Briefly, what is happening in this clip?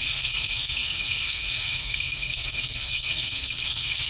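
Pearl rain stick tilted slowly, the beads trickling down inside it in a steady, even high hiss like falling rain.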